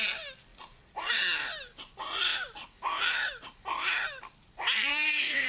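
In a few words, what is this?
baby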